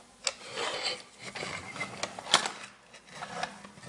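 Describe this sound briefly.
Handling noise of a vintage wooden box coffee grinder being taken apart: wood rubbing and knocking, and metal parts of the grinding mechanism scraping and clicking. It goes on in irregular bursts.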